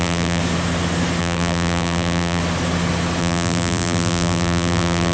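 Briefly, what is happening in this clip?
Band sawmill machinery running steadily between cuts, a constant low hum with several steady tones.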